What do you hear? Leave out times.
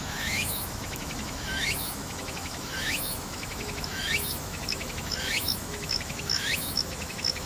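Insect calling steadily outdoors.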